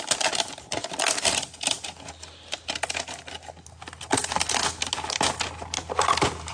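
Gloved hands handling a cardboard trading-card hanger box and its plastic-wrapped packs: quick, irregular clicks, taps and crinkles of cardboard and cellophane as the packs are pulled out.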